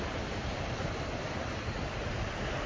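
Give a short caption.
Small waves breaking and washing up on a sandy shore, with wind buffeting the microphone in a steady low rumble.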